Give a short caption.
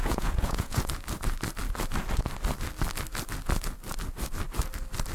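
Close-up ASMR scratching and rubbing of a fluffy white material against the microphone, a dense run of crackly strokes that imitates a hair wash.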